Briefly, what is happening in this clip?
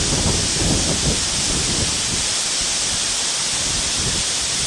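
A tall waterfall roaring.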